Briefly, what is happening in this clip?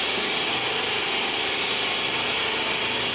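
A machine running steadily with a constant high whine over a lower hum, like an electric motor or fan.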